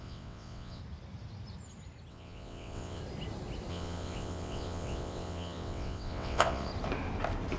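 Small birds chirping over a low steady hum of outdoor background. Near the end come a sharp tap and several lighter taps, chalk striking a blackboard as it writes.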